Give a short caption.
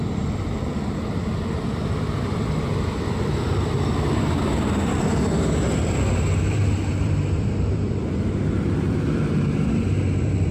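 Stainless-steel diesel passenger railcar running past close by, its engine rumbling under a thin steady high whine.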